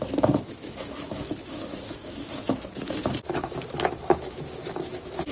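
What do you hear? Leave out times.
Rustling and crinkling of an artificial Christmas tree's plastic needles as a string of wire fairy lights is wound around its branches, with scattered small clicks and taps.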